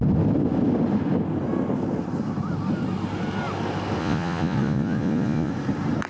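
Wind buffeting the microphone, with faint voices in the background. The sound drops out completely for a moment just after the start, and there is one sharp click near the end.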